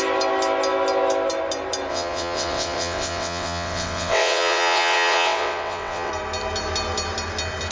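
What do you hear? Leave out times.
Diesel freight locomotive air horns sounding a series of long chime-horn blasts, with a low engine rumble underneath and abrupt edits between the blasts.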